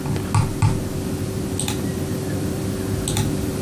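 Computer mouse clicks: two sharp clicks about half a second in, then fainter double clicks near two seconds and again past three seconds, over a faint steady hum.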